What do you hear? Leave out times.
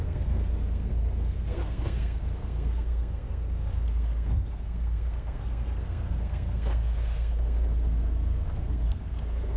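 Wind buffeting the microphone on an open fishing boat, with choppy water sloshing against the hull and a steady low rumble. There are a few light knocks now and then.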